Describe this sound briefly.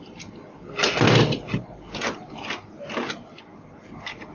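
Hard plastic toys being handled and knocked together as a hand rummages through a cardboard box of toys.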